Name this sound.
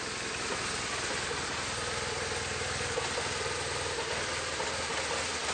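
motorcycle engine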